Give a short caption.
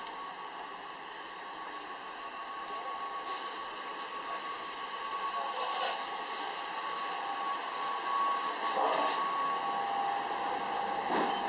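Steady hum of commercial kitchen fans and equipment.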